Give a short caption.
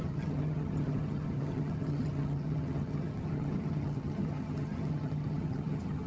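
Cabin noise of an Airbus A350-900 taxiing: a steady low rumble from its Rolls-Royce Trent XWB engines at taxi power and the rolling airframe, with a faint steady hum on top.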